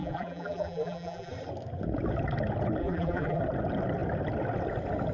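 Underwater noise recorded through an action camera's housing, with the gurgle of scuba divers' exhaled bubbles. The sound changes abruptly about two seconds in.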